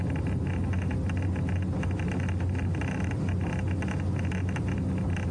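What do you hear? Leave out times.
Motorboat under way at steady cruising speed: an even, low engine drone with water noise along the hull.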